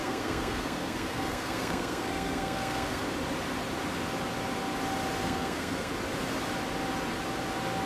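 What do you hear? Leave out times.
Makino A51nx CNC horizontal machining center running.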